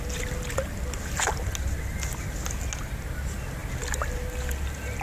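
Landing net lowered into pond water and swished to release a carp: faint water sloshing and small drips and ticks over a low steady rumble, with a sharper tick about a second in.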